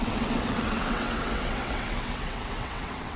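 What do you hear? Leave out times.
City buses passing at close range: engine running and tyre noise as one bus moves off and an articulated bus follows it past.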